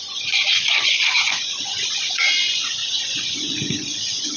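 A piece of hilsa fish being cut and scraped against the blade of a boti, a floor-mounted curved cutting blade: a quick run of crisp scratching strokes from about half a second to one and a half seconds in, then one sharp click.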